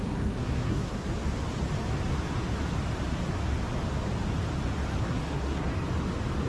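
Waterfall's falling water rushing, a loud steady wash of noise across all pitches.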